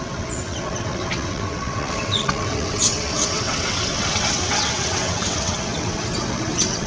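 Steady background hiss and rumble of open-air ambience, with a few short, high chirps or squeaks scattered through it.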